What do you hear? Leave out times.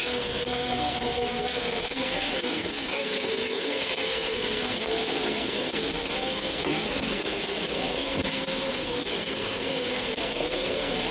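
Battered fermented-cassava (tape) fritters deep-frying in hot oil in a wok: a steady sizzle with scattered small pops.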